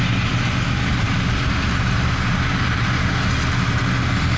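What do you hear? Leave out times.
John Deere tractor's diesel engine running steadily under load as it pulls a round baler through the windrows.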